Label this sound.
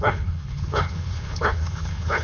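dog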